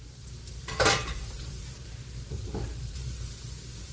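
Kitchenware clattering once, sharply with a brief ring, about a second in, then a fainter knock a little before three seconds, over a low steady hum.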